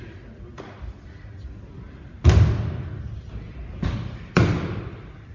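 Bodies landing on the dojo mats as aikido partners are thrown: two loud slapping thuds about two seconds apart, the first about two and a half seconds in, with lighter thumps around them, each ringing on in the large hall.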